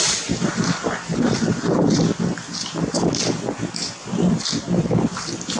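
Close, irregular sounds from a macaque mother and her nursing baby, uneven and stop-start, with short hissy rustles mixed in.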